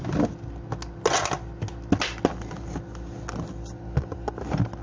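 Plastic makeup case being opened and its contents handled: a scattered series of sharp plastic clicks and knocks, with a brief scraping rustle about a second in.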